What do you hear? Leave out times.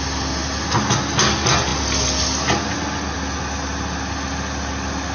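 Komatsu PC130F excavator's diesel engine running steadily.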